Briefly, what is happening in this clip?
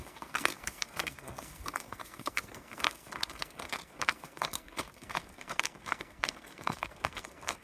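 Horses walking on a gravel and dirt track.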